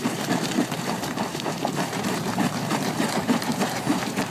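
Capped plastic soda bottle holding toilet cleaner and aluminum-foil pieces, handled and swirled in the hands: faint, irregular small crackles and rustling throughout, with no single loud event.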